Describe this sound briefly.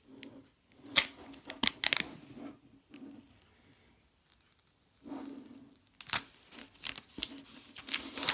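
Plastic shrink-wrap being torn and peeled off an iPhone 8 retail box.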